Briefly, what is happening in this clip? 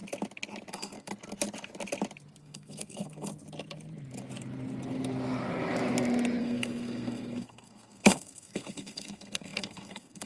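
Light clicks, taps and rattles of a screwdriver turning the terminal screws on a GFCI outlet while the outlet and its wires are handled.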